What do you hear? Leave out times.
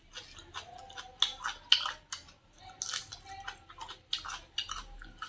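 Close-miked eating of chicken shawarma: chewing and biting, with many wet mouth clicks and some crunchy bites, irregular throughout.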